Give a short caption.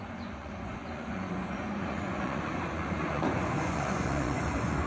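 Southeastern class 465 Networker electric multiple unit running into the station and slowing to a stop.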